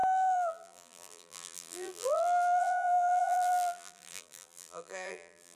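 A person's high-pitched, drawn-out 'aah' cries: a short one at the start and a long steady one of nearly two seconds in the middle, then a brief cry near the end. These are groans of effort and frustration at struggling to open a snack wrapper with one hand.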